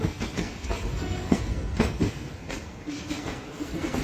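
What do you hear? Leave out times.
Passenger train running on the track: a steady low rumble with repeated clacks and knocks from the wheels over the rail joints.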